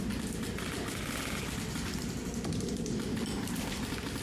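Airsoft guns firing: bursts of rapid clicking rattle, the densest about a second in.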